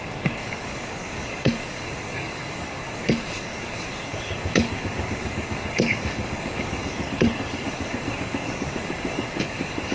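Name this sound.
chopping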